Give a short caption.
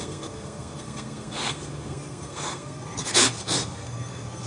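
A boxer dog in labour panting rapidly, the open-mouthed panting of a bitch whelping.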